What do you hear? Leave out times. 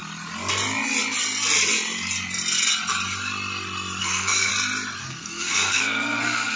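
Backpack brush cutter engine running under load, its pitch rising and falling repeatedly as the blade swings through tall grass, with brief hissing swishes as the grass is cut.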